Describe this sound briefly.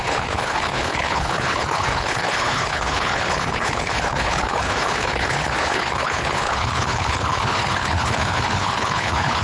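Steady rain falling, an even hiss with a few sharp drop ticks.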